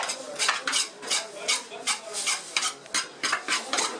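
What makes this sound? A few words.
spatula scraping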